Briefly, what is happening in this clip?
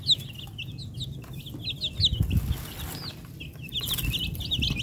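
A flock of young chicks peeping continuously in rapid high chirps, with scattered light taps as they peck.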